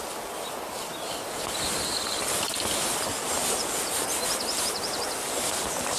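Steady rush of river water flowing past the bank, with a few small clicks and faint chirps, and a short, loud burst of noise near the end.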